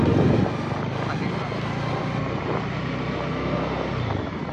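A motorcycle running along the road, with a steady wind rush on the microphone. The engine pulsing is louder for the first half-second or so, then eases into a steadier rush.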